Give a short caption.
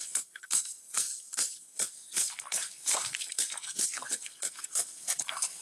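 A long-handled cutting tool chopping into weeds, ferns and bank soil in repeated sharp strikes.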